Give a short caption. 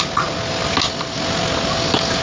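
Small clicks and taps of a soldering iron and tools working a circuit board, as transistors are desoldered from it. The clicks come in clusters over a steady background hum with a faint high tone.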